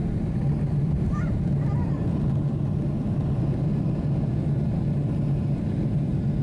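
Boeing 777-300ER's GE90 jet engines at takeoff thrust, heard from inside the cabin: a loud, steady roar with a low hum and rumble through the takeoff roll and climb-out.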